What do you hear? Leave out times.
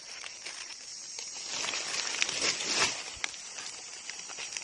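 Dry leaf litter crunching and rustling.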